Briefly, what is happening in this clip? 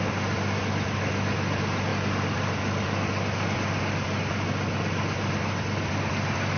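Cessna 182's piston engine and propeller running steadily at low power, heard inside the cabin.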